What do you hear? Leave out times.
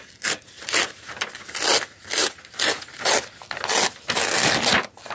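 A ruled notebook page being torn out along its binding in a series of short, uneven rips, with paper rustling between them.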